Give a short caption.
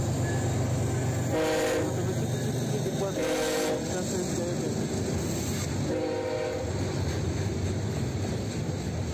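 A freight train passing, led by GE ES44AC diesel-electric locomotives.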